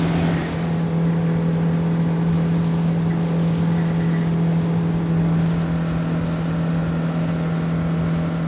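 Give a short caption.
Jet boat engine running steadily.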